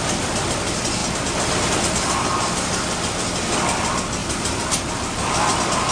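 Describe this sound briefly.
Fire engine running steadily while pumping water to the hose lines, a constant low engine drone under a broad hiss.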